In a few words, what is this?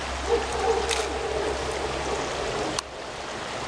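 river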